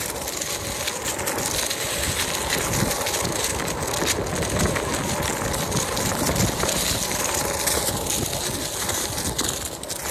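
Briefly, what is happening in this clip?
Onewheel Pint's tyre rolling fast over dry fallen leaves on a dirt trail: a steady, dense crackle of many small clicks.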